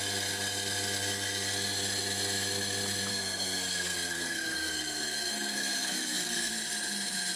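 Washing machine motor running on a variable-frequency drive: an electric motor whine that holds steady, then from about two and a half seconds in falls in pitch as the motor slows down.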